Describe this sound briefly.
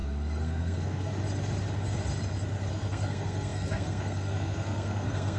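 Komatsu D85EX crawler dozer's six-cylinder diesel engine running hard while pushing soil and rock.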